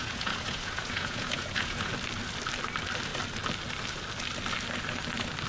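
Trike tyres rolling over a gravel-and-dirt trail, giving an irregular crackle of small stones and grit popping under the wheels over a steady hiss.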